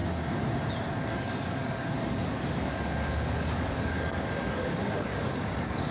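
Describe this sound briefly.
Outdoor ambience: a steady low rumble of background noise, with small birds chirping high and rapidly through much of it.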